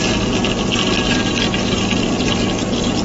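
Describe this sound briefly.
Liquid lamp fuel poured from a bottle into the fuel tank of a hurricane lantern.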